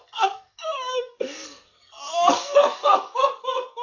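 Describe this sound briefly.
A man crying out and whimpering in pain just after a nose-hair wax strip is ripped from his nostril, mixed with laughter.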